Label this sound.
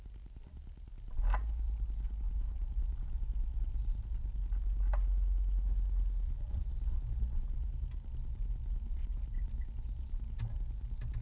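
car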